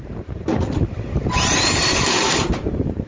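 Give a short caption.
Greenworks 24-volt cordless drill/driver with a nut-driver bit running in two spells, each starting with a rising whine as the motor spins up, while driving screws into the sheet-metal blower housing. Its mount holds the new blower motor. A few short clicks come between the two spells.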